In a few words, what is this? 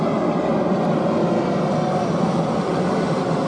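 jet airliner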